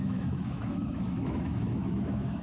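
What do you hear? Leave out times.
Inside a LiAZ 5292.67 city bus under way.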